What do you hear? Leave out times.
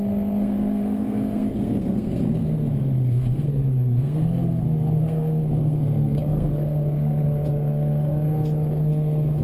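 Race car engine heard from inside its stripped cabin, lapping a circuit at full throttle. The engine note climbs steadily under acceleration and drops sharply several times, as the driver brakes and shifts down for corners.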